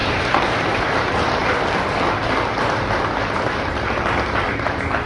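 Seated crowd applauding, steady clapping that eases off near the end.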